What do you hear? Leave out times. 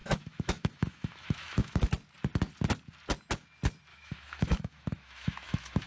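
Many M1 Garand rifles firing rapid fire along a firing line: a dense, irregular stream of overlapping gunshots, some loud and close, others fainter and further down the line.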